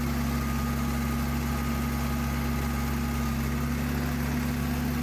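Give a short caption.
John Deere 450 crawler's engine idling steadily.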